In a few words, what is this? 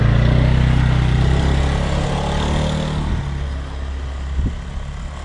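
motor scooter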